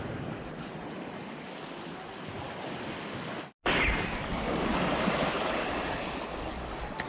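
Sea waves washing against a rocky shoreline, a steady rushing wash. It cuts out for a moment about three and a half seconds in, then returns louder.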